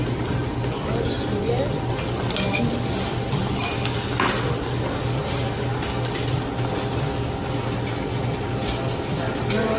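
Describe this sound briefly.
A spatula scraping and tapping in stainless steel frying pans as omelettes cook and are folded, with a few sharp clinks, over a steady low hum.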